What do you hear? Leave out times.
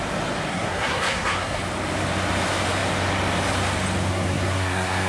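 Container truck's diesel engine running and growing louder as the truck approaches through a bend, over steady road traffic noise.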